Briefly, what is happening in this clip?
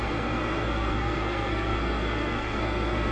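Steady low hum with an even hiss, unchanging throughout, with no clicks or other distinct events.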